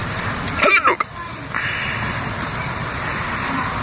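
Crickets chirping in a steady, evenly repeating pattern, with one brief loud voice about a second in.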